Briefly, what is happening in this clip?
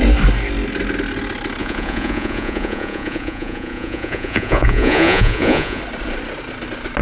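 Dirt bike engine revving up and falling back in repeated bursts of throttle at low speed over rocks.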